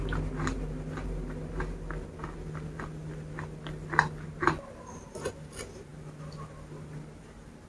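Close-miked chewing with small wet mouth clicks, a mouthful of soft dessert being eaten; two louder clicks come about four seconds in, and the sounds thin out towards the end. A faint low hum lies underneath.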